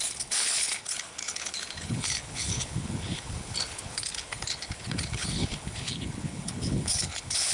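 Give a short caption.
Metal beer bottle caps clinking and rattling as a hand rummages through a loose pile of them and sets them one by one on a table top: a steady run of small metallic clicks.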